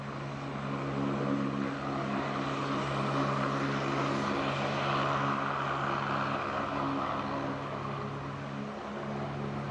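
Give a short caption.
Agusta A109E Power twin-turbine helicopter running on the ground with its rotor turning: a steady engine and rotor drone with several steady low tones, swelling a little in loudness now and then.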